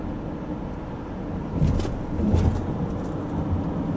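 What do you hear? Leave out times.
Road noise of a car in motion: a steady low rumble of tyres and wind, with a few short knocks.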